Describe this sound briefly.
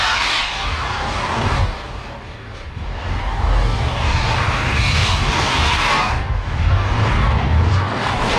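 Lifted 4x4 pickup trucks, including a Mitsubishi L200, driving hard through deep snow: engines revving under load and spinning tyres churning and throwing snow, a loud rushing noise over the engine note.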